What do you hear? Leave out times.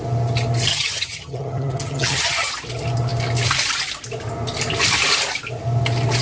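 Panasonic 16 kg top-load washing machine agitating a load of jeans in its final rinse.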